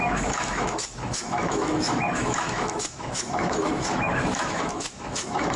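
Automatic heat shrink tube inserting, twisting, tinning and crimping machine running, its mechanisms clicking and clacking in a repeating work cycle of about two seconds.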